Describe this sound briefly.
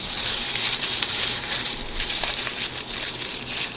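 Plastic shrink wrap crinkling and tearing as it is peeled off a cardboard trading-card box and crumpled in the hands: a dense run of small crackles.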